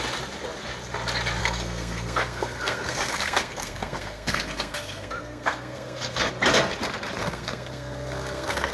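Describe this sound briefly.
Skid steer engine working under load, its pitch rising and falling, while wood framing is crushed and splintered.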